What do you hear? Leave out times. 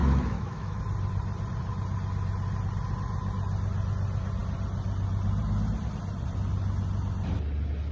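Heavy earthmoving machine's diesel engine running.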